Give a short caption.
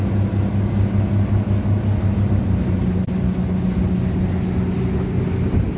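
Twin Yamaha 200 outboard motors running steadily at cruising speed, with wind on the microphone.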